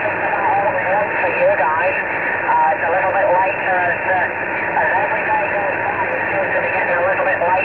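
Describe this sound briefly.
A distant station's voice received over an 11-metre CB radio, thin and cut off in the treble, riding on steady static hiss, the words hard to make out.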